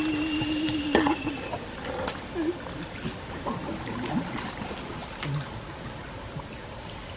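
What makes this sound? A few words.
water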